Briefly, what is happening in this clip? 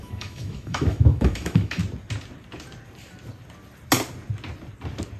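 Cat scratching and digging in granular litter inside a plastic litter box: an irregular patter of scratchy clicks and rustles.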